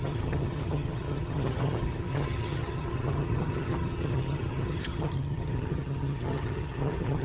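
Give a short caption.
Riding noise of an e-bike on an asphalt cycle path, picked up by a GoPro Hero 9: a steady low rumble of tyres and wind with a faint steady whine.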